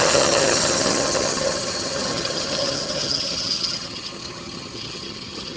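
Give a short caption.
Onboard sound of a motorcycle engine at speed on a race track, with wind rushing over the camera.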